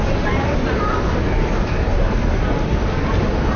Amsterdam Airport Schiphol, Netherlands - cafe bar
October 2014